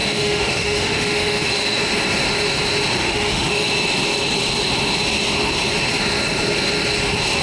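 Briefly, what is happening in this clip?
F-22A Raptor jet engines idling on the ramp: a steady high whine over a lower hum.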